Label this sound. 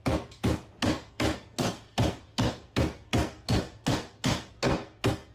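hammer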